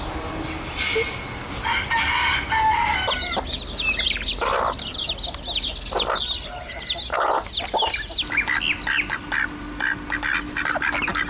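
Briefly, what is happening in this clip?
Chickens calling in a poultry yard: a steady stream of short, high chirps.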